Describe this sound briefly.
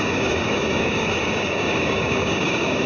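Freight cars of a mixed freight rolling past on steel rails, a loud steady rumble and clatter of wheels.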